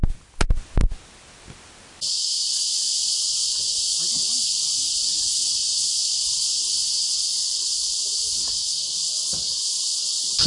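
A few loud, sharp knocks in the first second. Then, from about two seconds in, a steady, high-pitched drone of insects that begins abruptly and grows louder near the end.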